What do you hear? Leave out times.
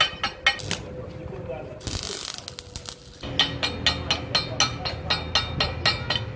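Ratchet wrench being worked on a truck tie rod end.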